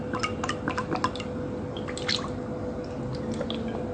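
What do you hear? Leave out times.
Coconut oil being poured from a small steel bowl into a kadhai.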